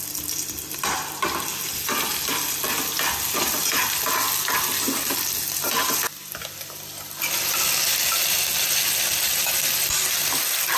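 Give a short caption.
A few knocks of utensils.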